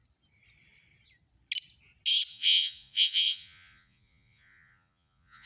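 Black francolin (kala teetar) calling: a loud call of about five short notes, from about two seconds in to past three and a half, with fainter calls before it and again near the end.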